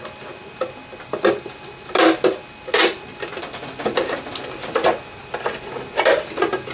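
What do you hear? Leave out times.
Blue plastic case of a furnace control board being worked apart by hand, its drilled-out posts letting go: irregular clicks and snaps of hard plastic.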